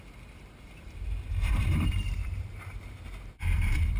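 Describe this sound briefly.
Mountain bike riding hard along a dirt trail.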